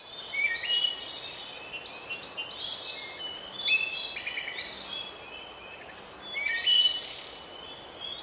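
Birds chirping and trilling in short bursts of high notes, over a faint steady outdoor background hiss.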